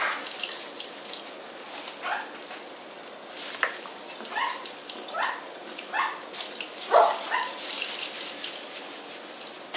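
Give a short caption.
Kitchen faucet running steadily into a sink while a hyacinth macaw bathes in the stream.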